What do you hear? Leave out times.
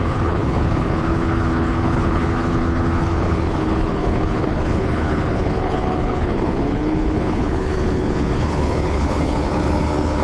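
Kawasaki Ninja 400's parallel-twin engine through a full aftermarket exhaust with the catalytic converter removed, running under way at steady revs.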